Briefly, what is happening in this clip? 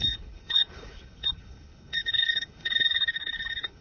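Handheld metal-detecting pinpointer probe sounding its alert tone as it is pushed through wet mud in a dig hole. It gives three short beeps.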